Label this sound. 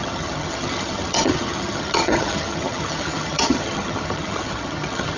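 kitchenware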